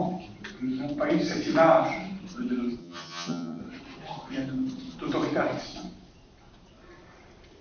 A course of antic history, in the huge auditoire called Croix du Sud.
Ottignies-Louvain-la-Neuve, Belgium, 11 March 2016, ~16:00